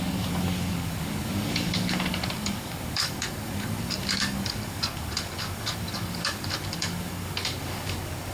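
Scattered small metallic clicks and taps as jets are fitted and threaded into an S&S carburetor by hand, over a low steady hum.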